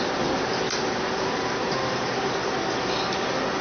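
Steady room hiss, like a fan or air conditioner running, with one short sharp click about a second in and a fainter tick later.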